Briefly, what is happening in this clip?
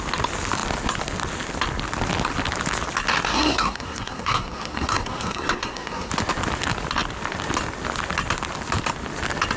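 Walking on a paved trail with a trekking pole: a constant run of irregular sharp clicks and crackles from footsteps, the pole tip striking the asphalt and the hiker's clothing rustling against the hand-held camera.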